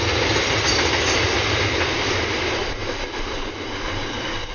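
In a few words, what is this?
train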